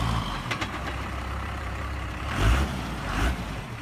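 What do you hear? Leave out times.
Dodge Ram pickup's 5.9 L Cummins inline-six turbo diesel running as the truck drives up close.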